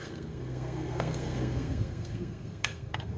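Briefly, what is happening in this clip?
A screwdriver ratcheting as it backs screws out of a handheld electric circular saw's housing: short runs of quick ratchet clicks mixed with knocks and taps of the tool.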